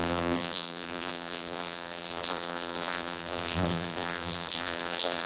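Water drops falling and tapping at irregular moments over a faint steady hiss, as in light rain or dripping after rain.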